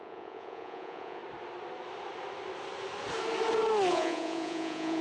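Two Ferrari FXX K EVO hypercars with 1050 hp V12 engines approach and fly by in quick succession. The engine note swells and drops sharply in pitch as the first car passes, about three and a half seconds in. It drops again as the second car passes close, near the end.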